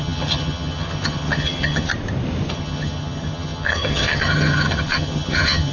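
Metal lid of a camp pot of cowboy coffee clinking and rattling as it is handled with a chain pot-lifter over the fire, to check whether the coffee has come to a boil. A few light clicks come first, then a run of ringing clinks about three and a half to five and a half seconds in, over a low rumble.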